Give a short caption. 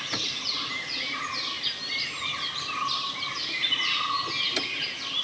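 A dense chorus of wild birds: many quick, overlapping descending chirps and calls over a lower, steadier call.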